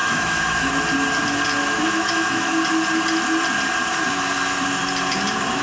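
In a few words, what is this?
coffee grinder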